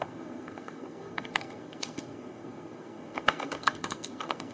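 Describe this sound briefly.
Computer keyboard keys being typed: a few separate keystrokes.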